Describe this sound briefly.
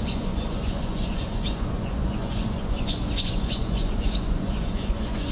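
Bird chirping.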